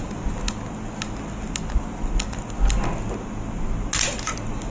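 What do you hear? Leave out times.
Small scattered clicks and taps of a screwdriver and wire cores being worked at the terminal screws of a plastic wall socket.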